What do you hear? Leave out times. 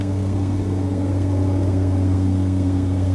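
A steady low motor hum with a fainter tone that slowly falls in pitch.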